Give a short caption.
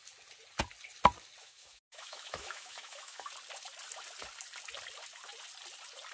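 Knife chopping through a clump of plant roots on a wooden block.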